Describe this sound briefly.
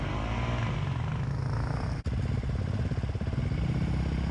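KTM enduro dirt bike's engine heard close up from on the bike, the revs rising and falling in repeated surges as it is ridden.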